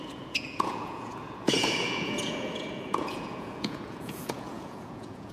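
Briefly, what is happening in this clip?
A tennis rally.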